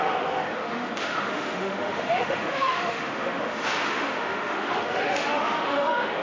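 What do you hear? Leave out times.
Ice rink game sound.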